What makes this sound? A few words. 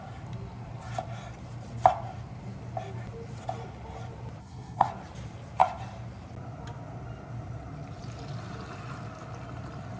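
food preparation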